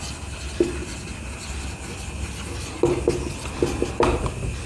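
Marker pen writing on a whiteboard: faint scratchy strokes, with a cluster of several sharper strokes and taps about three to four seconds in.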